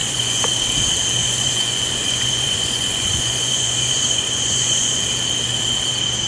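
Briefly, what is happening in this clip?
Night chorus of crickets trilling steadily.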